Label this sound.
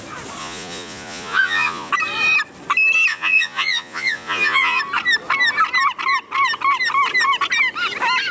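gull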